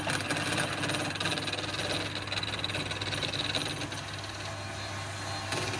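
Wood lathe motor running with a steady hum while a hand-held turning chisel cuts the spinning wooden spindle, a continuous hissing scrape as shavings peel off.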